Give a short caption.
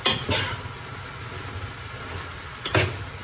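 Metal spoon stirring green beans and chicken in a stainless steel Saladmaster electric skillet, striking the pan with sharp metallic clinks.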